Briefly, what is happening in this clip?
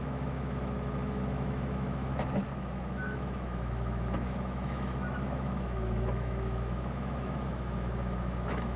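Case N Series backhoe loader's diesel engine running under load while the backhoe digs.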